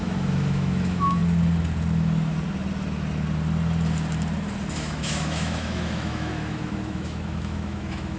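A large road vehicle's engine running with a low hum that slowly fades away, with a short hiss about five seconds in.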